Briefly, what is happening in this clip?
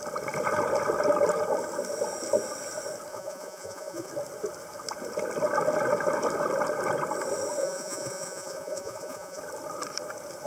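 Scuba diver breathing through a regulator underwater.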